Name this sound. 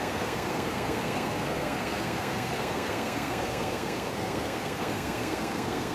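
water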